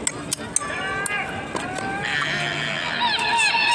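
Outdoor crowd voices mixed with high calls that slide down in pitch, many of them overlapping in the second half, along with a few sharp clicks.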